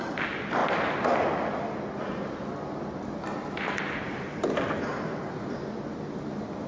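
Pool shot: a cue tip clicks the cue ball, followed almost at once by a sharp ball-on-ball click. About a second later come a couple of duller knocks as the object ball drops into a pocket. About half a second in, there is a brief rush of muffled background noise from the hall.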